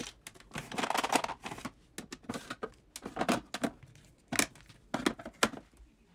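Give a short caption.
Plastic makeup compacts, palettes and pencils clacking and tapping as they are set into the drawers of a clear acrylic organizer: many quick, irregular clicks and knocks.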